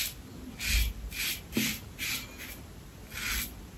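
Edwin Jagger 3ONE6 safety razor with a Rapira blade scraping through stubble under lather, in about six short, faint strokes.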